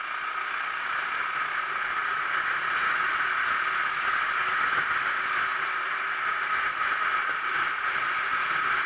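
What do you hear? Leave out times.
Onboard sound of a Sodi RT8 kart racing, its 390cc four-stroke engine running hard at speed, with a steady rushing noise. The level stays nearly even throughout.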